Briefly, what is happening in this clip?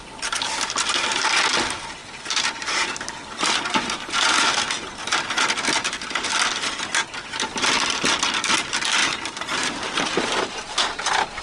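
Thin split-bamboo strips clicking, rattling and scraping against each other and the bamboo slat floor as they are woven by hand, in quick irregular clusters of light clicks.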